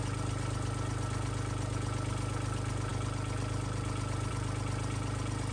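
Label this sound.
tractor engine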